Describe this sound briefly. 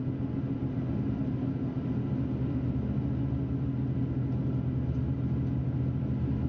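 Series 283 tilting diesel railcar (KiHa 283) in motion, heard from inside the passenger cabin: its diesel engine running with a steady low hum over a constant running rumble.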